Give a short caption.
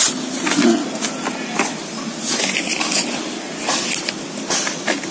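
A stainless-steel Ying Guns kitchen knife slices through a hand-held sheet of thin paper in a sharpness test, making a series of quick hissing cuts.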